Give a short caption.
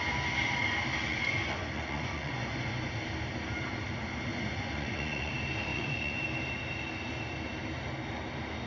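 Dubbed-in recording of a full-size train running past: a steady rumble of wheels on rails, with a few brief high squeals.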